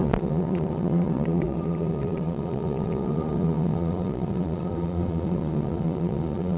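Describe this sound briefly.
Airbus A320 jet engines heard from inside the cabin during take-off.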